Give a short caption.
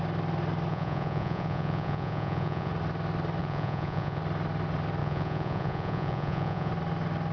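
Aquatic weed harvester's engine running steadily, a loud, even drone with a strong low hum.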